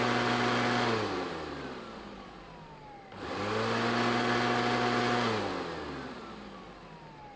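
Sebo Evolution 350 commercial upright vacuum cleaner running, switched off about a second in and winding down with a falling whine, then switched on again about three and a half seconds in, run for about two seconds and switched off to wind down once more. It is being run to check the brush roll, which doesn't sound 100%; a worn small toothed belt is suspected.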